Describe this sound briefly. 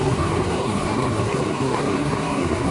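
Long-handled propane blowtorch firing a steady, loud flame onto eggs in a cast-iron skillet.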